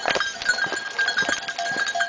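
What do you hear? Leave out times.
A herd of goats on the move: their neck bells clank and ring continuously, with hooves clattering on a stony path.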